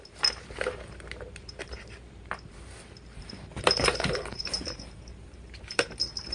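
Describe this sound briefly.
Small plastic balls rolling and rattling around the tracks of a three-tier plastic cat ball-track toy as a cat bats them, in irregular spells of clicks and knocks with quieter gaps between.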